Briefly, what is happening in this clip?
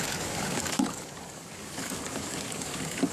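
Water sloshing and splashing in a cooler of live crawfish as a dip net is worked through it, with several short knocks and splashes spread through, over a steady rushing hiss.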